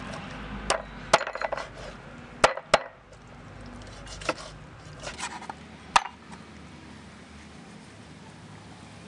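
Large knife chopping raw chicken on a thick wooden cutting board: about six sharp, irregularly spaced whacks of the blade into the wood, the last a little past halfway.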